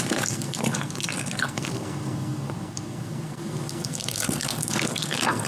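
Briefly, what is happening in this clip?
Wet, smacking mouth sounds of a person chewing and slurping saucy rosé fettuccine.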